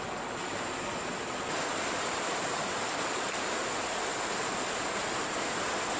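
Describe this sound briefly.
Steady rush of flowing river water.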